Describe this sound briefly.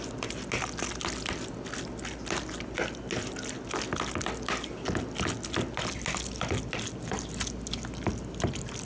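Metal spoon stirring a thick, mayonnaise-dressed tuna salad in a bowl.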